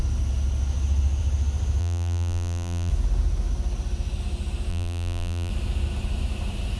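Bus engine and road noise heard from inside the cabin while driving: a steady deep rumble.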